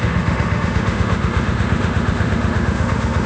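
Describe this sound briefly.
A compact tractor's engine running under load while its side-mounted mower cuts grass, with uneven low bumps and surges.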